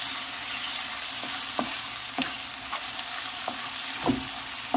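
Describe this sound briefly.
Onion, garlic, tomato and ground spices sizzling steadily in oil in a pan, with scattered clicks and knocks of a utensil against the pan as the mix is stirred.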